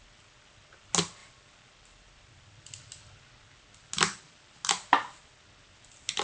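Black face-mask slime being pressed and poked by hand on a board, giving off short sharp clicks and pops at irregular times, about half a dozen, with a pair close together past the middle.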